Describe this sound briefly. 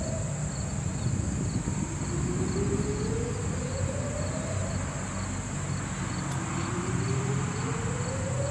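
Insects trilling steadily with a high, unbroken buzz and a faster pulsing chirp.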